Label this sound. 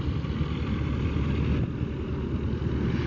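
turboprop aircraft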